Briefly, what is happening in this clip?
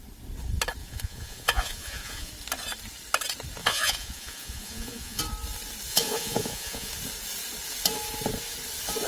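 Metal spoon scraping and clicking against a steel cooking pot and serving plates as chopped herbs and dried berries are spooned in and stirred, over a steady sizzle of ingredients frying in hot oil on a wood fire. The clicks come irregularly.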